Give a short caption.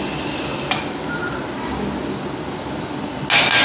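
Metal spoon knocking against a stainless steel bowl while stirring raita: a faint tap.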